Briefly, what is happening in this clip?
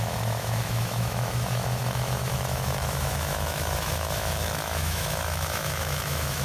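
A PBY Catalina's two Pratt & Whitney R-1830 Twin Wasp radial engines running at taxi power as the flying boat taxis past, a steady propeller drone.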